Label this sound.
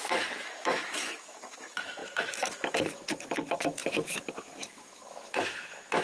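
tool strikes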